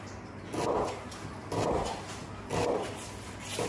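A kitchen knife slicing onions on a plastic cutting board, four strikes about a second apart.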